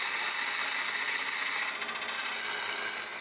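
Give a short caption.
Turning tool cutting a spinning sumac blank on a wood lathe, a steady loud shearing hiss as the ball is rough-shaped.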